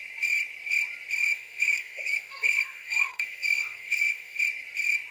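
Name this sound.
chirping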